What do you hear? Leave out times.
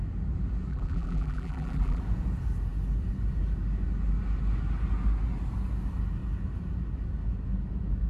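Car driving, a steady low rumble of engine and tyre noise with swells of road noise now and then.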